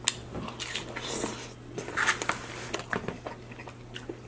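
Close-miked biting and chewing of a sope, a thick corn-masa cake with toppings, heard as a sharp click near the start and then a few short bursts of mouth sounds.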